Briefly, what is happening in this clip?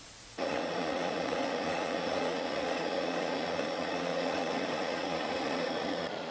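Jeweller's gas torch flame roaring steadily while it heats a silver ring for soldering.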